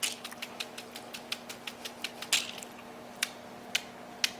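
Cold, wet noodles being handled: light clicks and taps, a few a second at first and then thinning out, with a couple of longer soft swishes.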